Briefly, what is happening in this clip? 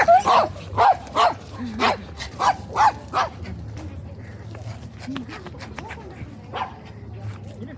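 A dog barking.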